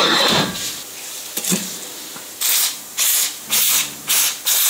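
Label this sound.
spray can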